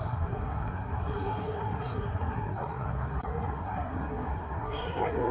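Backyard ambience: a steady low rumble with small birds chirping now and then, and one low, drawn-out call about five seconds in.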